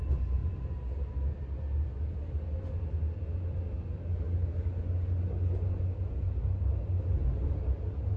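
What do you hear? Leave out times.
MTR Kwun Tong Line C-train electric metro train pulling away from a station, heard from inside the carriage.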